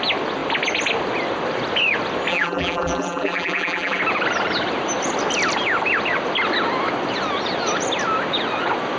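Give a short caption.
A flock of common babblers calling together: many short whistled notes sliding in pitch, mixed with rapid trills.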